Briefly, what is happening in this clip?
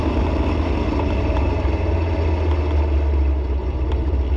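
Off-road dune buggy engine running loud and steady under throttle.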